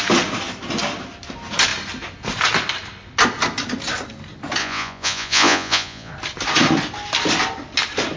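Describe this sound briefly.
Mops, a broom and other cleaning gear clattering and rustling in a cramped closet as they are pulled out and shoved aside: a quick, irregular run of wooden knocks, bumps and cloth rustles.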